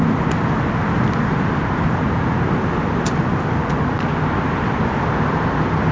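Steady city background: a distant traffic hum with a low drone underneath, and a couple of faint clicks near the middle.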